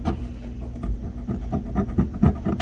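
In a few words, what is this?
scratch card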